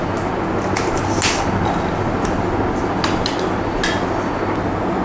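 A few light clicks and knocks from a camera tripod being handled, over a steady background hiss; everything cuts off abruptly near the end.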